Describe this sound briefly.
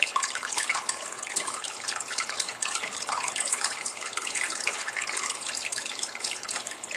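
A thin stream of water falling into a water-filled ceramic basin, making a steady, fast patter of drips and small splashes.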